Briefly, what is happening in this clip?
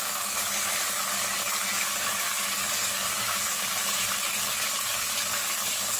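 Whole fish shallow-frying in hot oil in a nonstick wok.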